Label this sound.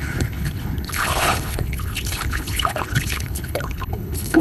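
saw, water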